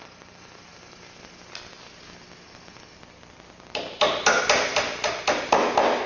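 Small hammer tapping on the wooden wing spar: about a dozen quick, light strikes, roughly four a second, starting about three and a half seconds in.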